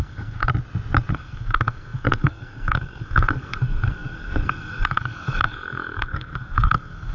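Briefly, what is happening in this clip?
Dirt bike ridden slowly over a rough, rutted track, its engine running at low speed.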